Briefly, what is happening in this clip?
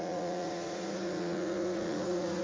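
Supercharged pulling-truck engine straining under load as it drags a weight-transfer sled.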